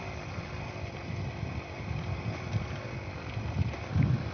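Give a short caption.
Beta Xtrainer 300 two-stroke dirt bike engine pulling away hard.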